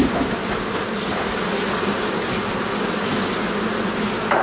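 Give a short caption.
Steady buzzing of a honeybee colony in an open hive, with a few sharp wooden knocks as hive frames are handled.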